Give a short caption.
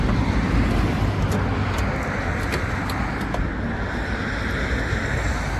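A road vehicle passing and moving away: a steady rush of tyre and engine noise that slowly dies down.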